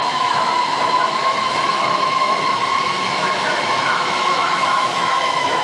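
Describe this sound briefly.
Dalian Metro electric train running past the platform, heard through the glass platform screen doors.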